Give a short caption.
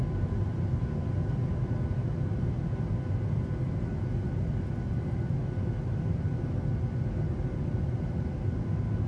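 Steady cabin noise of a Boeing 737 MAX 8 in flight, heard from a window seat: a deep, even rush of airflow and CFM LEAP-1B engine noise, with a few faint steady whining tones above it.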